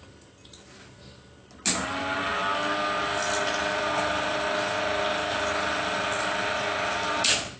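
Electric dispenser pump on a gallon drinking-water jug switching on with a click about one and a half seconds in. It runs with a steady hum while water pours into a cup for about five and a half seconds, then switches off with a louder click.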